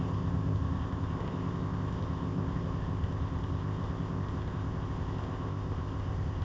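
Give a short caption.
Light aircraft's propeller engine running steadily in flight, a loud, even drone.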